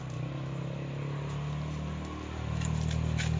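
A motor vehicle engine running steadily, growing louder about half a second in and again near the end, as if a motorbike or car is drawing closer. A few short sharp snaps come near the end, as the salak plant is worked at its base with a hand tool.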